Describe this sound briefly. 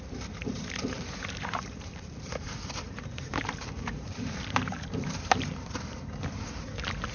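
Lumps of dry white sand-cement crumbled by hand into a basin of water: irregular gritty crunching and crackling, with pieces and powder splashing in and the water sloshing as the hands work the wet mass.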